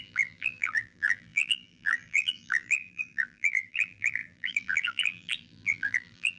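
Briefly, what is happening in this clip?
Yellow-vented bulbul (trucukan) singing and chattering: fast, dense runs of bubbly chirps that break off briefly a few times.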